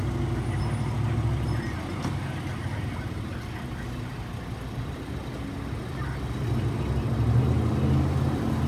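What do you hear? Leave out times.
Road traffic passing close by.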